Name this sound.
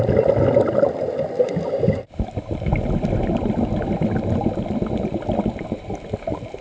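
scuba bubbles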